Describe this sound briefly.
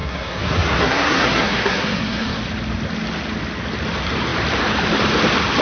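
Small waves washing onto the beach in a steady surf hiss that swells and eases, with low wind rumble on the microphone.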